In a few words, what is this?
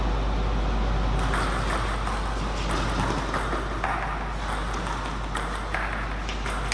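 table tennis ball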